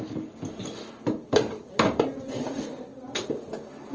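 Metal tools and parts clinking and knocking as they are handled by hand, about five sharp strikes spread over a few seconds with quieter rummaging between.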